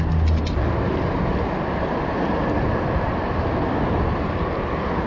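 Steady outdoor rushing noise of wind and distant traffic, with a low hum that stops about half a second in.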